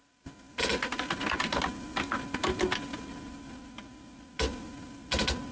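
Typing on a computer keyboard: a quick run of keystrokes lasting about two seconds, then a single key press and a short pair of strokes near the end.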